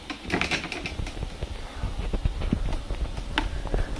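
Irregular light clicks and knocks of plastic and metal, with handling rumble, as a small projector is fitted back onto a camera tripod by hand.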